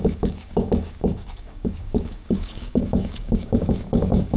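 Hand writing on a surface: an irregular run of short taps and scrapes as the lecturer writes.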